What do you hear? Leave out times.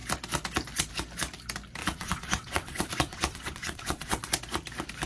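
A deck of cards shuffled by hand.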